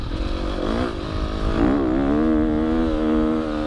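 KTM motocross bike engine revving in short swells, then held at steady revs under load on a sandy climb, over a low rumble.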